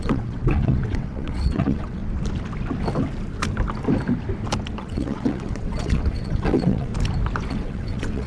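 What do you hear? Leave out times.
Small choppy waves lapping and slapping irregularly against a plastic kayak hull, over steady wind noise.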